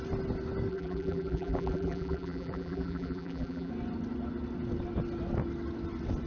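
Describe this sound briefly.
Open-air parking tram driving across a paved lot.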